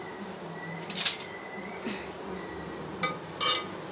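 Metal ladle clinking against a steel cooking pot while stirring thick brinjal kuzhambu: one sharp clink about a second in, then a few lighter clinks near the end.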